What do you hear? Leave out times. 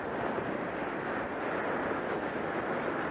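Surf washing in over the sand, with wind buffeting the microphone: a steady rushing noise.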